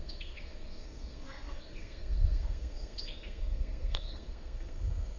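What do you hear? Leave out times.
Forest creek ambience: scattered short bird chirps and calls over a steady insect buzz and a low rumble.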